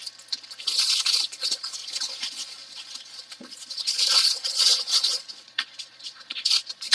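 Clear plastic crinkling and rustling in several bursts as diamond painting canvases and their plastic cover film are handled and packed into a plastic bag.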